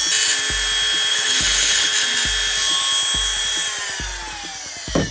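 Small handheld rotary tool with a grinding bit running at a steady high whine, working on the epoxy coat of a wooden lure. About three and a half seconds in its pitch falls as it winds down, and it stops near the end.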